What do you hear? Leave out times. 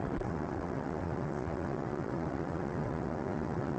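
Steady cabin noise of a Boeing 747-400 in cruise at about 11,300 m: an unchanging rush of airflow and engine noise as heard inside the upper-deck cabin, with a few faint clicks.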